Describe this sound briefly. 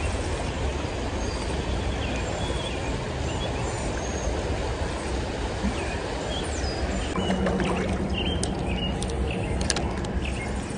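Shallow creek water running over stones, a steady rushing noise.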